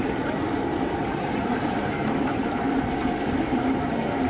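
Chicken pieces deep-frying in a large steel kadai of hot oil, a steady sizzle.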